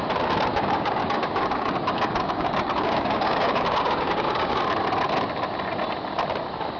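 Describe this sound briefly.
A dense fireworks barrage.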